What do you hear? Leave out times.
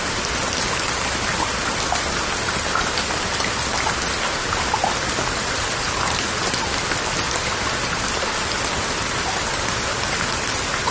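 Steady rain falling on Korean onggi earthenware jars and their lids: an even hiss of rain, with many separate drops tapping sharply on the pottery.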